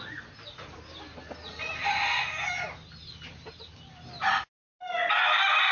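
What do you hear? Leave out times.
Roosters crowing.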